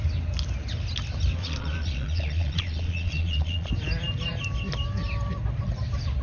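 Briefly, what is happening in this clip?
Farmyard ambience: chickens clucking and small birds chirping now and then over a steady low rumble.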